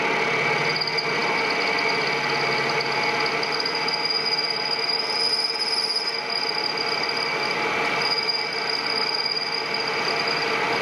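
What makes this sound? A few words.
milling machine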